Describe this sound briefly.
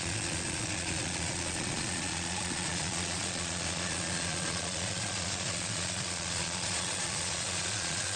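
V8 engine of a 1968 GMC pickup, fitted with a Holley 780 vacuum-secondary carburetor and an HHO water-electrolysis generator, idling steadily with a deeper tone on the exhaust.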